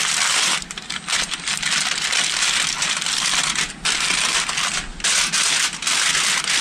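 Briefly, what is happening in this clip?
Aluminium foil being crinkled and folded by hand in irregular bursts while a seasoned fish is wrapped in it.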